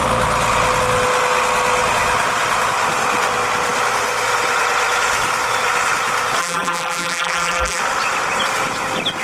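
New Holland tractor running under load, pulling a JF FTC 955 Pro trailed forage harvester that is picking up and chopping grass, with a steady whine from the chopper. The sound slowly fades as the rig moves past.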